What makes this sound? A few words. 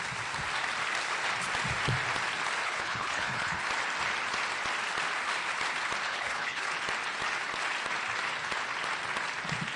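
applause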